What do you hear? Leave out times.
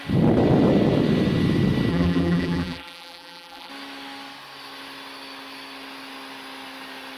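Small battery-powered Nishika Mr. Cool 007 rechargeable desk fan running with a steady motor hum.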